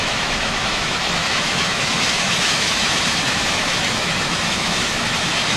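Harvest machinery working, a steady rushing noise with no distinct engine note.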